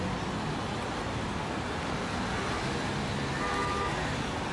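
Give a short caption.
Steady noise of busy city road traffic, cars and buses passing.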